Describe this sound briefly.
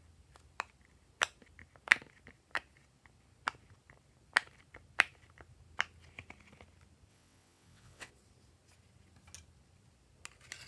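Silicone pop-it fidget toy bubbles popped one at a time, about a dozen sharp pops.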